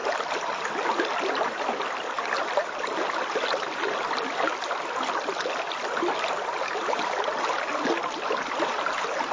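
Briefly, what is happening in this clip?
River water flowing, a steady even rush with no breaks.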